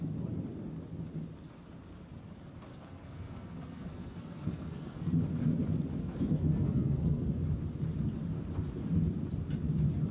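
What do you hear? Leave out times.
Thunder rumbling over steady rain during a moderate thunderstorm.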